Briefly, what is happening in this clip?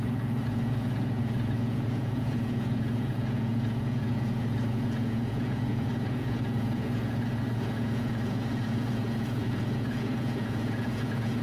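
Deutz-Fahr StarLiner 4045H combine harvester running under load while threshing grain: a steady, continuous engine and machinery drone with several fixed humming tones.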